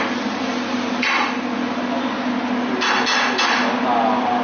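Commercial kitchen clatter: a sharp metallic clank about a second in, then three quick clanks around three seconds in, the last one leaving a brief ringing. A steady hum of kitchen equipment runs underneath.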